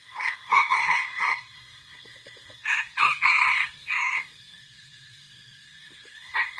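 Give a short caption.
Caged decoy red junglefowl roosters crowing.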